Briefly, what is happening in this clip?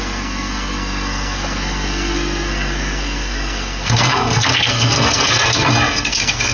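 Kubota B2601 compact tractor's three-cylinder diesel engine running steadily while it works.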